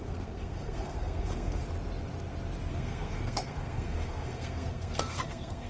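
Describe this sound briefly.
Pork belly pieces frying in a pan of sauce.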